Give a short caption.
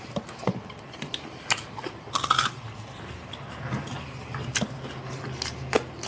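Two people eating rice and chicken curry with their hands: chewing, with many short, irregular clicks and smacks, and fingers working the food on steel plates.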